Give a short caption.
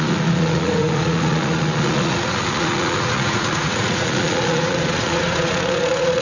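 Tractor engines and a trailed JF1050 forage harvester running steadily, with a steady whine over the engine note.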